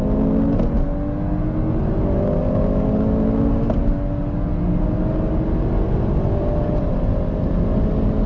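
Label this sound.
car engine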